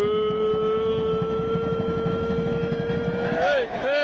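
A loud horn-like tone held steady on one pitch for about three seconds, then swooping up and down about one and a half times a second near the end, over arena crowd noise.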